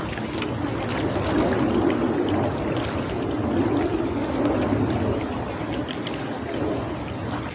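An insect buzzing in one steady high-pitched note that stops shortly before the end, over a low rushing background noise.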